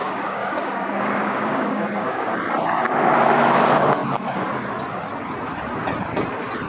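Union Pacific freight train rolling slowly through the junction, with a steady low diesel locomotive drone under a haze of city highway traffic noise. A louder rush of noise builds just past halfway and cuts off abruptly.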